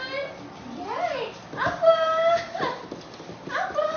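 Young dogs whining and yipping in play: about four drawn-out calls that bend up and down in pitch, the loudest held one about two seconds in.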